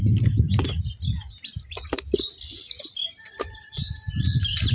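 Small birds chirping in short, scattered high calls, with one steady whistled note held for about a second and a half near the end.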